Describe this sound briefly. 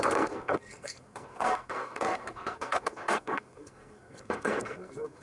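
Irregular knocks of mallets, including a dead-blow mallet, striking glued boards to tap the edge joints and dominoes closed during a panel glue-up.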